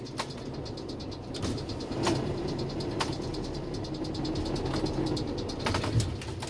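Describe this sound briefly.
FAUR L45H diesel-hydraulic locomotive's diesel engine running under throttle, heard from inside the cab while the engine pushes loaded coal wagons. Sharp clicks and knocks are scattered through it.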